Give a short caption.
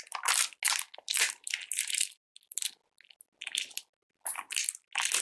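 Close crinkling and crunching.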